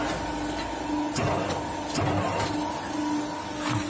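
QT4-18 hydraulic block machine idling with its hydraulic pump running: a steady machine hum, with two short knocks about one and a half and two seconds in.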